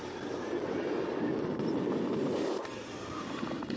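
Sonny Fireworks 'Naya Naya Pyaar' sky shot firing: dense crackling from a burst of falling, twinkling stars, loudest in the middle and easing off about three seconds in. Near the end come a few sharp pops as the next shot goes up.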